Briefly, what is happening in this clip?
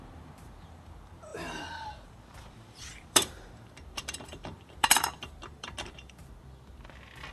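A steel breaker bar and a 3D-printed aluminum socket clinking and knocking as they are handled on a car wheel's lug nuts. Sharp metallic clinks come scattered through.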